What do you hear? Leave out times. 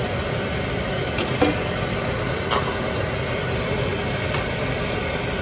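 Metal spatula clicking and scraping on a large steel tawa as mutton liver in tomato masala is stirred.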